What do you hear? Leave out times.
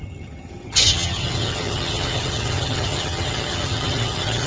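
Airbrush compressor running with a steady hum while air hisses from the airbrush spraying paint onto a nail tip.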